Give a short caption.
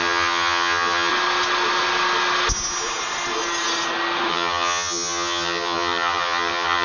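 Small electric angle grinder running steadily with a constant motor whine, and several short harsh bursts as the disc bites into a metal piece held in a vise.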